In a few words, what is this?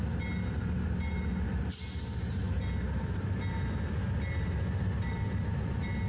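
diesel locomotive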